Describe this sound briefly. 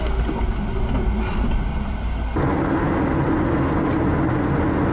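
Road noise inside a moving car, picked up by a dashcam. First comes a low rumble with a few faint clicks as the last debris from a collision settles.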